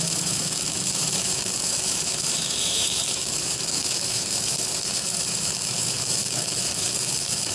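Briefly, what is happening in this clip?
Sasuke MIG-200 Pro mini MIG welder's arc crackling and sizzling steadily as a bead is run on thin steel box section.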